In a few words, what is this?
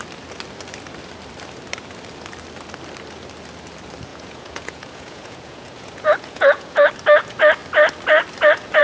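turkey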